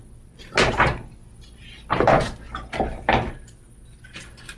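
Soft paper rustles and brushes as the pages of a picture book are handled and turned, in several short bursts.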